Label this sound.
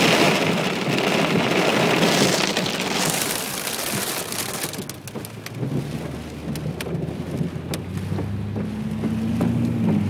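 hail and rain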